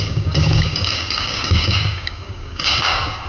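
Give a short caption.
Continual knocking and rattling handling noise from a camera mounted on a paintball gun that is carried on the move.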